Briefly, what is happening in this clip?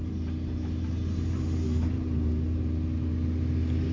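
Hydraulic excavator's diesel engine and hydraulic pumps running steadily under working load, heard from inside the cab, with a deep hum under the engine note.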